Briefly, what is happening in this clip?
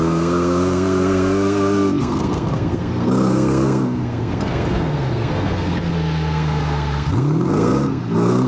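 Off-road 4x4's engine revving hard as it accelerates over the course, its pitch climbing and falling again and again with throttle and gear changes, heard from inside the cabin.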